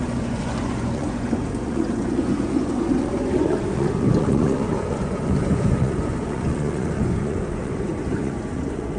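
A sailing yacht's engine running steadily as the boat motors over calm water, with water noise along the hull and wind on the microphone.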